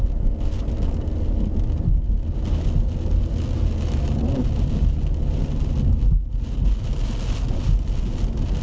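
Car driving on wet pavement, heard inside the cabin: a steady low road rumble with the hiss of tyres on the wet road.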